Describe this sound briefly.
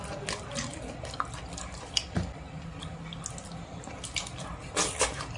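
Close, wet chewing and lip-smacking of a person eating cooked goat-head skin with the hands: a steady string of moist clicks and smacks.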